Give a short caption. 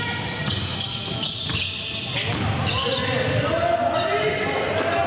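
Live basketball game sound in a gym that echoes: the ball bouncing on the hardwood floor, sneakers squeaking, and players' indistinct calls.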